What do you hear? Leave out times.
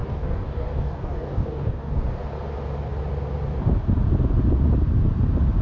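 Wind buffeting the microphone over a steady low mechanical hum.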